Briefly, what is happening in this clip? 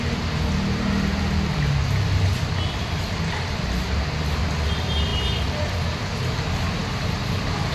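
Steady low rumble of background traffic noise.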